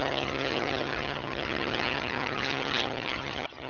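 De Havilland Tiger Moth biplane flying past, its four-cylinder Gipsy Major engine and propeller droning steadily. The sound breaks off abruptly about three and a half seconds in and picks up again.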